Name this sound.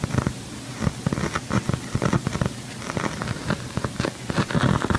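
studio monitor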